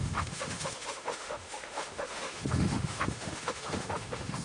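Dry grass rustling and crunching under feet and paws in a quick run of short steps, with dog breathing close by.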